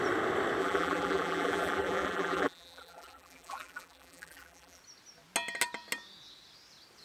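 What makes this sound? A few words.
birds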